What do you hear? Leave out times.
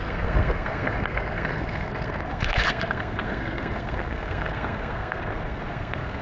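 Mountain bike rolling over concrete: a steady low rumble of tyres and wind.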